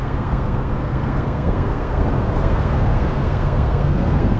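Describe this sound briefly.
A boat's motor running steadily with a low hum under the rush of wind and water.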